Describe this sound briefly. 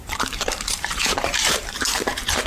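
Border collie chewing crisp raw green bell pepper and apple: many quick, irregular crunches.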